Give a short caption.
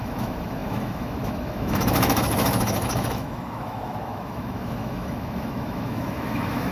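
Steady engine and road noise heard inside a vehicle's cab while driving, with a rattling drone.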